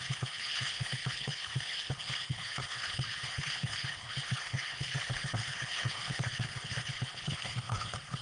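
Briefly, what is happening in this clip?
Sled scraping and bumping down a snow slope, heard close up with many irregular knocks and a steady hiss.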